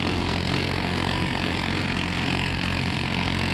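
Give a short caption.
Engine of a Thai long-tail racing boat ('rue brue', surface-drive 'floating' propeller shaft) running hard and loud at speed.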